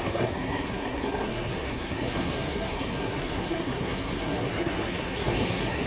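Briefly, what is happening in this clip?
Running noise of the Chennai–Bengaluru Double Decker Express heard from inside an air-conditioned coach: a steady rumble and rattle of the wheels on the track.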